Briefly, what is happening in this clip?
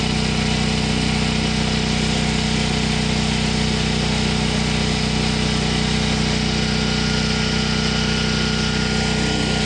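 A motor running steadily at an even pitch, a constant mechanical hum that does not change.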